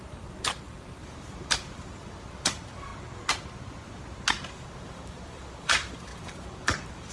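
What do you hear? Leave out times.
A long-handled garden hoe chopping into soil.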